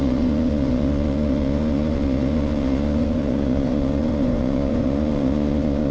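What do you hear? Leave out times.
KTM Duke 200's single-cylinder engine at a steady cruise.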